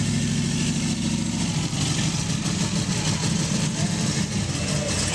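Supercharged V8 of a blown street car, its blower sticking up through the hood, running with a loud, steady low rumble as the car pulls slowly away.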